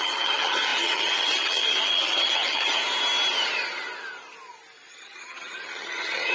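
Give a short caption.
iBELL drywall sander's electric motor spinning its sanding pad freely without touching the wall.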